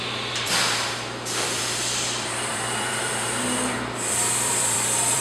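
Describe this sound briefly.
Haas VF-6/40 CNC vertical machining center running with its axes moving, traversing the table and raising and lowering the spindle head.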